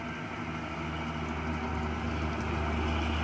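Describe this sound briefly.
Loaded diesel dump truck approaching and passing close on a road.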